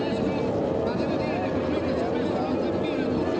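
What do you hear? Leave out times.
Formula 2 racing powerboats' outboard engines running at high revs as the boats race past: a loud, steady whine whose pitch wavers.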